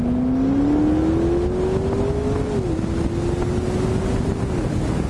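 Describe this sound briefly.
Heavy wind rush on the camera microphone at track speed, with the McLaren 12C's twin-turbo V8 faintly underneath.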